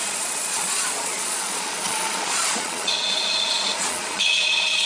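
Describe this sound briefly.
CNC lathe cutting inside the bore of a spinning brass workpiece.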